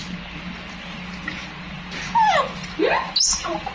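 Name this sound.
monkey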